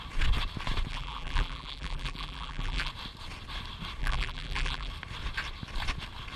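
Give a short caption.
Snowshoes crunching and scraping on snow in a steady walking rhythm, over a constant hiss.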